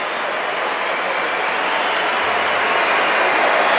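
Stadium crowd noise, a steady even hubbub that grows slowly louder.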